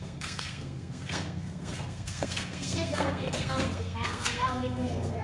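Footsteps on a stone floor, roughly one a second, with indistinct voices talking over them in the second half and a steady low hum underneath.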